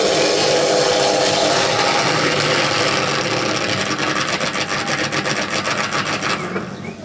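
Small electric motor and gear drive of an 00-scale model tram, an old Bachmann PCC mechanism, whirring as the tram runs along the track, with a rapid ticking in the second half; it stops suddenly near the end.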